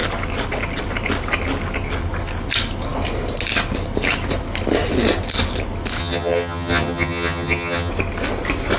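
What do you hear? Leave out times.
Close-miked chewing of a mouthful of lettuce and raw salmon: soft crisp crunches and mouth clicks at irregular intervals, with a few louder ones.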